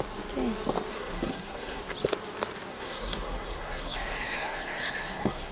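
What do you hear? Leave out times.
Honey bees buzzing around an open hive, a steady hum.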